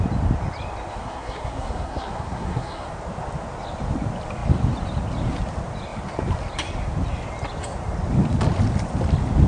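Wind buffeting the microphone in uneven gusts, a low rumble that swells near the start, about four seconds in and most strongly near the end.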